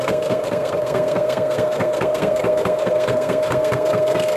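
Electric domestic sewing machine stitching a seam through layered cotton fabric at a steady speed: a constant motor whine with the needle's rapid, regular ticking.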